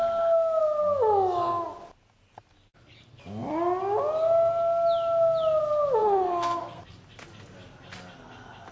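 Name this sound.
howl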